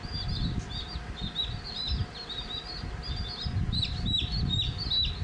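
Several baby chicks peeping continuously: short, high, falling peeps, several a second, over low rustling and bumping from handling.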